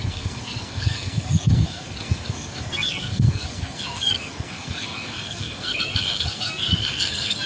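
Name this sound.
birds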